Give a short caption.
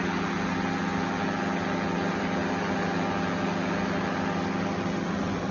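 Tandem paramotor's engine and propeller running steadily at cruise power in flight, a loud even drone.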